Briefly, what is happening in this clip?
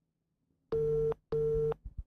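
Telephone ringback tone of an outgoing call ringing at the other end.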